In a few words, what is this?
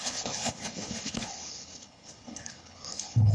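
handling noise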